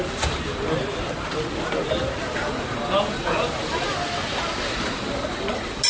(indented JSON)
{
  "title": "langenfeld, wasserskianlage",
  "date": "2008-04-19 10:45:00",
  "description": "mittags an der wasserskianlage, saisoneröffnung, menschen in warteschlange, mtorenbewegung, abgleiten und einsprünge ins wasser\nproject: : resonanzen - neanderland - social ambiences/ listen to the people - in & outdoor nearfield recordings",
  "latitude": "51.11",
  "longitude": "6.91",
  "altitude": "42",
  "timezone": "Europe/Berlin"
}